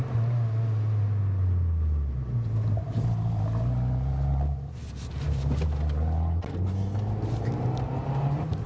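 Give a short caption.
Fiat 500 Abarth's turbocharged 1.4-litre four-cylinder with an aftermarket Skytune exhaust, heard from inside the cabin, accelerating through the gears.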